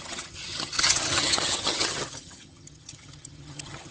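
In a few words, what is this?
paper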